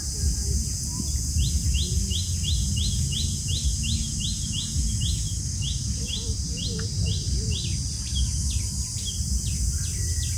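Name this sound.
bird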